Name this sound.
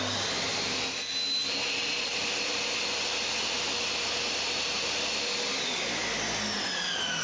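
table saw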